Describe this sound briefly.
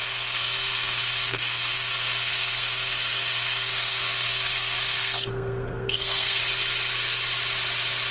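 Drill press with a diamond-coated core bit grinding through wet tile: a steady hissing grind over the hum of the press motor.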